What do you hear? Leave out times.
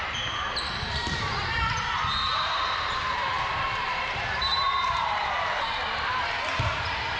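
Indoor volleyball rally: the ball being struck and bouncing on the hardwood court, over a steady background of player and spectator voices in a large gym.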